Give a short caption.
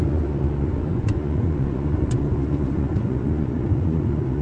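Car engine and tyre noise heard from inside the cabin.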